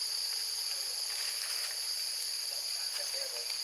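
Steady, high-pitched insect chorus: several shrill layers of buzzing that hold level without a break.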